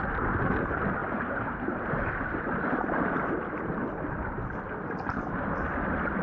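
Ocean surge washing and gurgling over shoreline rocks around a swimmer, a steady, muffled wash with faint crackles through it.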